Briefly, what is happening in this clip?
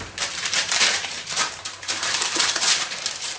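Kitchen knife sawing lengthwise through a rolled, filled yeast-dough log on a parchment-lined metal baking tray.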